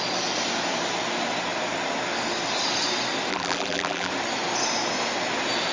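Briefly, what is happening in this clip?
Indoor aviary ambience: a loud, steady rushing noise.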